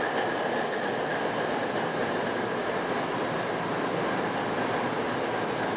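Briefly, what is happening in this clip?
ABC eight-cylinder marine diesel engines running in a tugboat's engine room: a loud, steady mechanical din that holds an even speed throughout.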